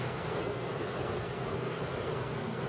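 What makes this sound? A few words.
boat engine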